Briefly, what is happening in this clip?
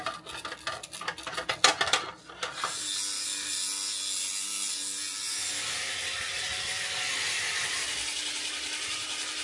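A freshly poured mold being broken apart in a metal tray, with hard knocks and clinks of mold chunks and the iron casting, and a metal scraper grating and chipping at the mold material.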